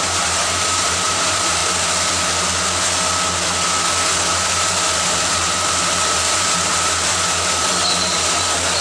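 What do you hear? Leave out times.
Sightseeing riverboat's engine running at a steady cruise: a low hum with a thin high whine over a steady rushing noise.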